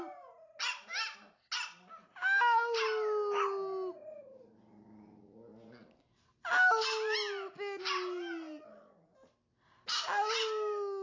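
Small dog howling in repeated bouts, each a held, slightly falling note with wavering higher cries over it, broken by short pauses.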